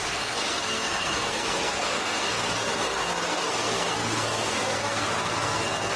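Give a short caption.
Steady street noise with a thin, steady high whine.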